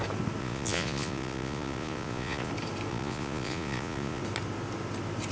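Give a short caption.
Steady faint hum with a few scattered small sharp clicks and taps of hand work on small parts.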